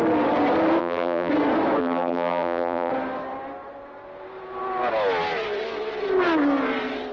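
A field of Formula One racing cars at full throttle accelerating away from the start, several engine notes sounding at once. The sound eases about three and a half seconds in, then a car passes closer, its engine pitch dropping toward the end.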